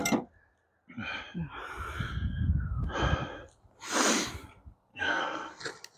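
A person breathing hard close to the microphone: a series of loud, separate gasping breaths, each under a second long, from exertion while hauling heavy rubble.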